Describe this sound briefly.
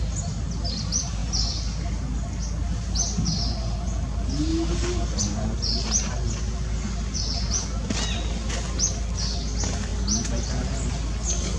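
Small birds chirping.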